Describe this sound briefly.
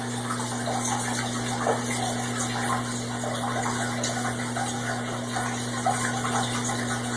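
Steady rushing noise with a low hum, over which faint, scattered crunches come from a Chihuahua chewing dry kibble.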